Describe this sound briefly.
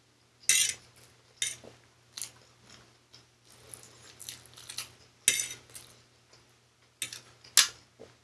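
Metal fork clinking and scraping against a plate of pancit canton noodles, in a dozen or so sharp, irregular clicks with eating noises between them, over a steady low hum.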